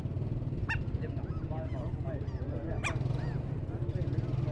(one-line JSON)
{"title": "Malmö, Suède - Malmö main square", "date": "2019-04-17 16:20:00", "description": "During a very shiny afternoon on a day off, many people are staying on the main square of Malmö. Black-headed Gull shouting, two teenagers irritated with the bird, 3 persons sitting ON my microphones (they didn't see it !), Mallard duck eating bread crumbs and... my microphones. Tough life !", "latitude": "55.61", "longitude": "13.00", "altitude": "5", "timezone": "Europe/Stockholm"}